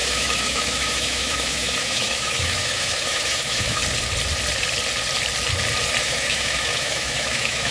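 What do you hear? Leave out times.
Hot oil sizzling steadily in a pressure cooker as chunks of vegetable are added to the tempered spices, with a few soft thuds as pieces drop in.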